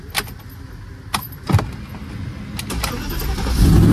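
Keys jangle and click at the ignition, then the BMW X5's V8 engine comes up and revs, building from about three seconds in and loud near the end.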